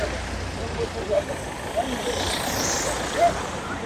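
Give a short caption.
Open-air background of a steady low traffic rumble with faint, scattered voices of people talking at a distance.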